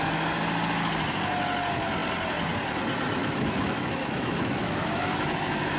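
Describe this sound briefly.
John Deere 5100E tractor's turbocharged four-cylinder diesel running steadily while the tractor moves and works its front loader.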